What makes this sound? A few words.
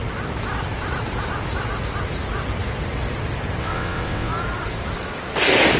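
water splash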